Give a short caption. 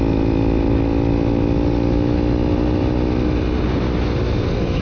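Motorcycle engine running under way with wind noise.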